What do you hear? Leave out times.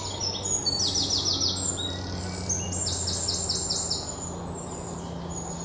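Forest ambience with birds chirping and calling on and off.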